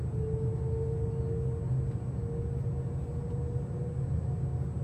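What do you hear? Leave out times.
Jet airliner cabin noise during taxi: a steady low rumble of the engines and rolling gear.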